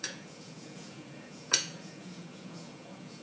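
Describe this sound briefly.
A baby's metal spoon clinking against the bowl and the plastic high-chair tray: about six short, irregular knocks.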